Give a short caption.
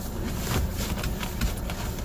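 Two people drinking from aluminium cans, with gulps and short sharp clicks, over a steady low rumble inside a car.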